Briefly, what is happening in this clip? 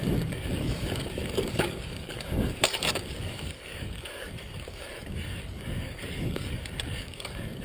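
A mountain bike rattling over a rough, bumpy trail, with wind buffeting the rider's camera microphone as a steady low rumble, and a handful of sharp knocks from the bike hitting bumps.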